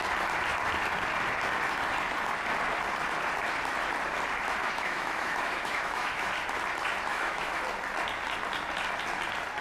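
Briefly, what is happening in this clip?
Audience applauding.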